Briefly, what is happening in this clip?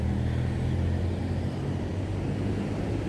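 A vehicle running with a steady low rumble.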